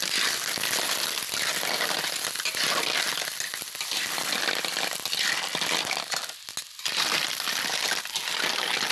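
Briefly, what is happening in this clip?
Red silk clams clattering against each other and the metal wok as a spatula and chopsticks toss them, with frying sizzle underneath.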